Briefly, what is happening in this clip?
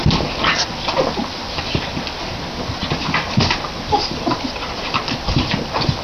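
Two young dogs play-wrestling: an irregular scuffle of claws and paws tapping and scraping on the floor and mat, with knocks of bodies bumping about.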